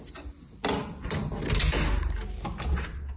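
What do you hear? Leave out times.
An interior door being handled and opened: a run of clicks and knocks from the latch and door.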